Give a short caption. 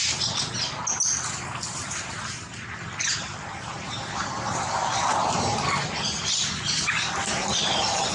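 Scattered short, sharp high-pitched animal squeaks and chirps over a steady outdoor hiss.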